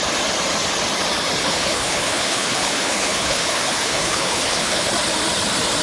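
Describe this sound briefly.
Waterfall.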